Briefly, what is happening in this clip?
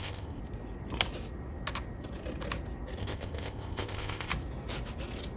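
Kitchen knife scraping the skin off a loofah, a soft repeated rasping, with a few sharp knocks.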